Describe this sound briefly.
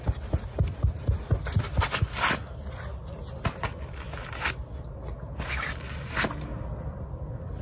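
A hand patting and slapping a dog.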